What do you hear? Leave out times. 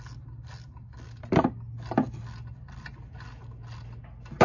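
Socket ratchet clicking in a regular run of strokes as the bolt on a John Deere Gator XUV550's drive clutch is turned, with the clutch held by a wedged block of wood.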